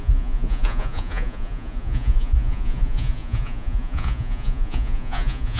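Trading cards and a foil-wrapped card pack being handled by hand: scattered light clicks, taps and rustles as cards are set down and a pack is taken from its box and gripped to be torn open.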